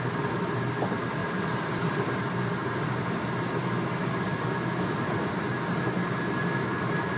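Steady low rumble of a car heard from inside the cabin, engine and road noise with no change in level.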